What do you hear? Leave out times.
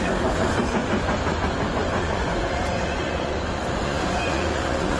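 Freight train's autorack cars passing close by at speed: a steady, loud noise of steel wheels rolling on the rails.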